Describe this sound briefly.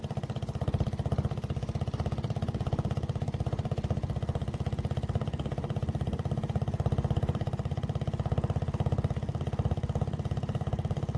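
Motorboat engine running steadily, a low even drone that holds the same pitch and level.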